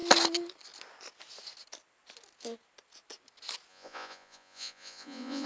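A voice holding a long steady note that cuts off about half a second in, followed by scattered light clicks and handling noise. Near the end a second, slightly lower and wavering held note begins.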